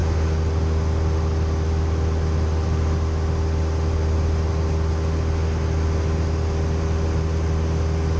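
Cessna 172M's four-cylinder Lycoming engine and propeller running steadily in flight, a constant even drone heard inside the cabin.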